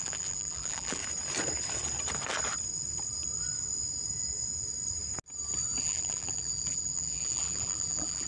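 Insects calling steadily in two high, unbroken tones. Over them come short rustles and scrapes of hands working through dry leaves and soil, the sharpest about two seconds in.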